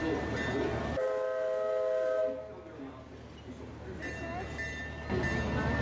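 A steam whistle blows once for about a second, a chord of several steady tones, over background chatter and a steady hum. After it the sound drops lower for a couple of seconds before the background noise comes back.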